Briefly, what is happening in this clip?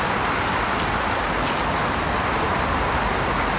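Steady city road-traffic noise from cars and buses passing on a wide street, with a constant low rumble.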